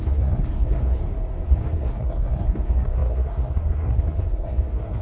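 Hong Kong MTR Tung Chung line train running through the tunnel, heard from inside the carriage: a loud, steady low rumble with a thin whine that drifts slowly lower in pitch.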